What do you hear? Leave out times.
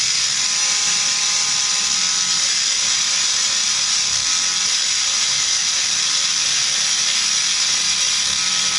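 Fiber laser marker (JPT 60W MOPA source) deep-engraving a metal block.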